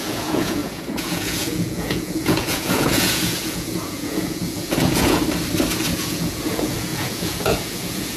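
Oxygen bleach powder fizzing in a pot of hot water, a steady hiss, with a few light clicks near the pot about five and seven seconds in.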